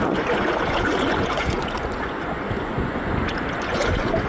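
River water rushing and gurgling, with a knock at the start and another sharp one near the end.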